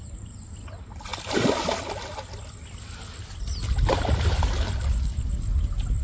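Hooked catla carp splashing at the surface close to the bank while it is played on the line, two short splashes about one and a half and four seconds in.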